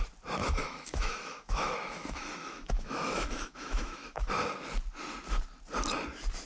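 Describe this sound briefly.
A runner panting hard.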